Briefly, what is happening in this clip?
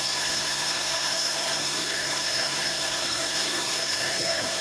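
Handheld electric belt sander running steadily as it is pushed over a wooden tabletop: a constant motor hum with a whine over the hiss of the belt on the wood.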